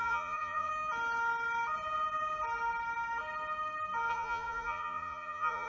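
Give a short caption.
Two-tone police car sirens sounding high and low notes in turn, with more than one siren overlapping out of step.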